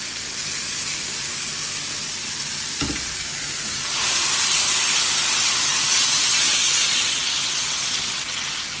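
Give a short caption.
Blended tomato, carrot and cashew purée sizzling in a hot frying pan of sautéed onion, ginger, garlic and spices as it is stirred with a silicone spatula.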